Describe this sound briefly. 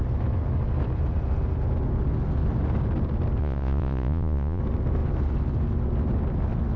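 Wind buffeting the microphone in flight under a paraglider: a loud, steady, low rumble with no let-up.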